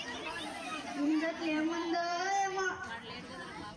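A child's voice over a stage microphone and loudspeakers, speaking and then drawing out one long held syllable about a second in, with crowd chatter behind.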